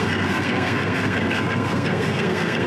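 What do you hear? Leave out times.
Powwow drum group drumming and singing in a large arena. There is a steady, dense wash of sound with evenly spaced drumbeats and high, wavering voices.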